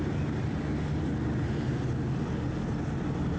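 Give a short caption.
Superdong IV high-speed passenger ferry's engines running with a steady low drone as the vessel gets under way.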